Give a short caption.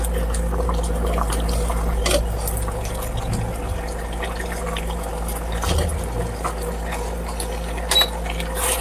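Broth simmering in a nonstick wok while rice is stirred and folded in with a black plastic spatula: a steady wet bubbling over a constant low hum.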